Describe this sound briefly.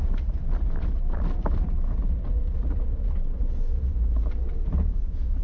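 An off-road 4x4 driving over a rutted dirt track, heard from inside the cab: a steady low engine and drivetrain rumble with frequent short knocks and rattles as it goes over the bumps.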